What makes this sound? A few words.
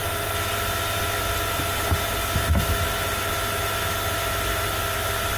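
room noise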